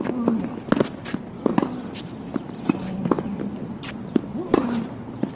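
Tennis rally on a hard court: sharp pops of the ball striking racket strings and bouncing off the court surface at uneven intervals, a few hits much louder than the rest.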